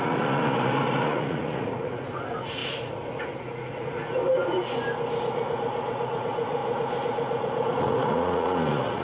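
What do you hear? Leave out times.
Steady mechanical hum of an O-gauge model train layout.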